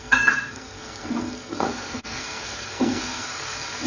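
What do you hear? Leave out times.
Gooseberry and grated-coconut masala frying in oil in a nonstick wok, sizzling while a wooden spatula stirs and scrapes it in repeated strokes.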